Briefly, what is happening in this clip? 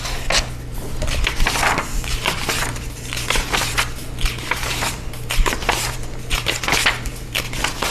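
Pages of a glossy White Dwarf magazine being turned one after another.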